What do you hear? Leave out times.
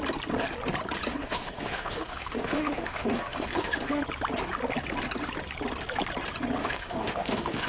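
Water splashing and trickling from a miniature hand pump's spout into a plastic tray, full of small clicks.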